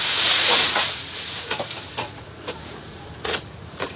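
Plastic wrapping rustling as it is pulled off a new flat-screen TV, loudest in the first second, then scattered crinkles and light clicks of the plastic and cardboard packing being handled.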